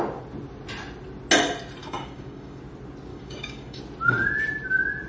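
A sharp, ringing clink of tableware about one and a half seconds in, with a few lighter knocks. Near the end, a person whistles a few short high notes, the first sliding up.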